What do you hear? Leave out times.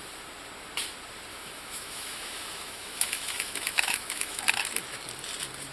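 Leafy stems and undergrowth crackling and snapping as a young mountain gorilla pulls and climbs on them.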